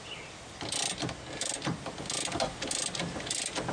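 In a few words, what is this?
ratchet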